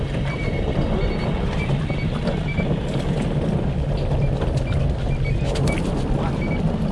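Small fishing boat's engine running steadily, a constant low hum with wind and water noise over it.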